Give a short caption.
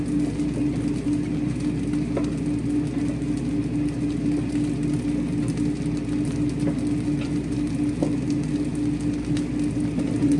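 Steady low hum of a kitchen fan running.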